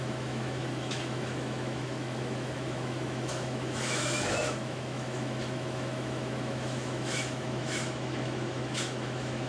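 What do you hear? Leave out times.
Steady low mechanical hum.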